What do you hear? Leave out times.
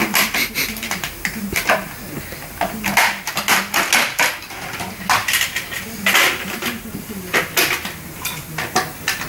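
Hard plastic parts of a Dyson DC25 upright vacuum being fitted and snapped together by hand during reassembly: a fast, irregular run of sharp clicks and knocks, some in quick clusters.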